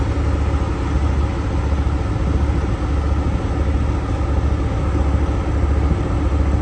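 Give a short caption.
Log truck's diesel engine running at low speed, heard from inside the cab: a steady low rumble with an even pulse.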